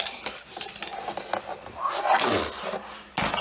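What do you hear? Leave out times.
A young child's high-pitched wordless play noises and squeals, rising and falling in pitch.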